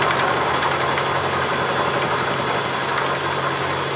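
Milling machine cutting a slot in a metal block with a half-inch four-flute carbide end mill, taking fifty thousandths per pass: a steady cutting noise over a low, even hum.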